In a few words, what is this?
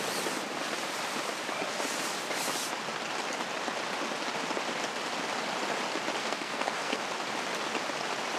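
rain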